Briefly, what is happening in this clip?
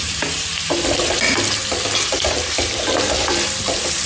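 Sliced onions sizzling in hot oil in a kadai, with a spatula stirring them and knocking against the pan.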